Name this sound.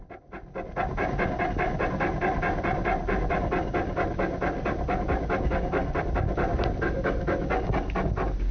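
dog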